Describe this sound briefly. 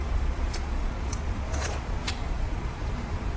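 Eating sounds from fried chicken being pulled apart by hand and chewed.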